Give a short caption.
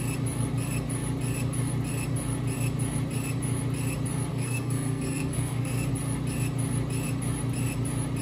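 Epilog Fusion M2 40 laser cutter raster-engraving wood.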